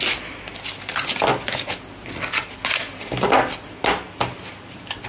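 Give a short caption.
A deck of large oracle cards shuffled by hand, the cards sliding and snapping together in irregular quick strokes.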